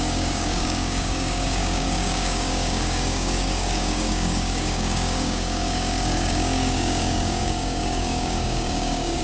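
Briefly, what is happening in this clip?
1946 Elgin 2-1/2 hp Model 401 two-stroke outboard motor running steadily in a test barrel. It is freshly overhauled and not yet tuned.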